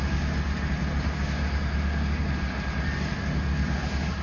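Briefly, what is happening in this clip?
Nor Star 950 motor cruiser's engine running steadily under way, a constant low drone heard from inside the wheelhouse, with a few faint knocks here and there.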